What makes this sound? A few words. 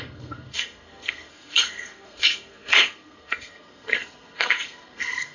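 footsteps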